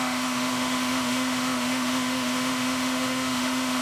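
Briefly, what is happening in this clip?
DLA 56 single-cylinder two-stroke gasoline model-aircraft engine running on a test stand. It idles, is blipped up several times.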